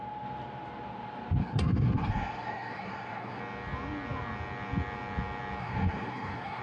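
Electric hair clipper running with a steady buzzing hum as it cuts short hair at the back of the head. A cluster of low thumps comes about one and a half seconds in, and a couple of softer knocks later on.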